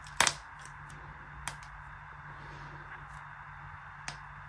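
A few sharp clicks and taps as a hair-dye tube and its applicator bottle are handled, over a steady low hum. The loudest click comes about half a second in, with single ones later.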